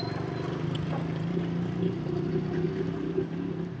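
A steady low motor hum, like an engine running at idle.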